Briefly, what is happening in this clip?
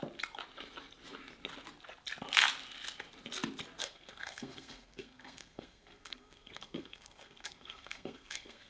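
Close-up chewing of gristly steak: wet mouth sounds and crunching.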